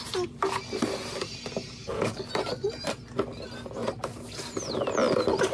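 Gift packaging being handled: light taps and rustles of tissue paper and a cardboard box, then louder paper rustling near the end as a paper shopping bag is opened.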